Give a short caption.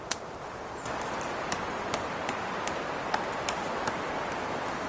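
Steady rushing outdoor ambience of a stormy, wet forest, with scattered sharp ticks.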